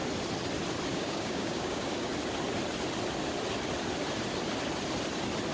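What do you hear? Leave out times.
Steady rushing of a whitewater river pouring through a narrow rock gorge.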